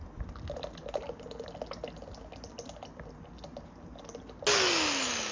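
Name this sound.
power tool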